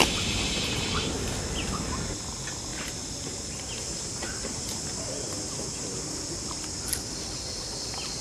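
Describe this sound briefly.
Outdoor ambience: a steady, high-pitched insect drone.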